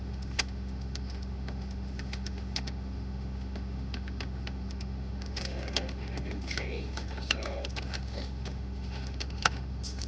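Steel gathering chain of a corn head clinking and rattling as it is pulled and handled by hand, in scattered sharp metallic clicks. A steady engine hum runs underneath.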